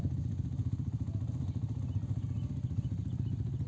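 Trail motorcycle engine idling steadily, close by, with a fast, even beat.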